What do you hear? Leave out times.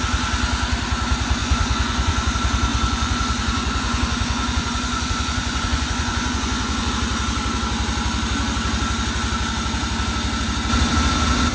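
Band sawmill running steadily: the engine driving the band saw runs at a constant speed under a steady high tone.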